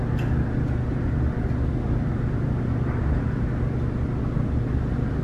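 Steady low background hum with a few faint clicks, the clearest about half a second in, from cutlery on takeout plates.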